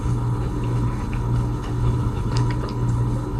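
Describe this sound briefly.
A steady low hum that pulses evenly throughout.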